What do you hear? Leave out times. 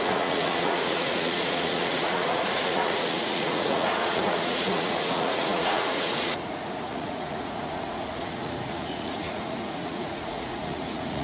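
Steady, loud din of a hot forging press line running, with heavy machinery noise and no distinct blows.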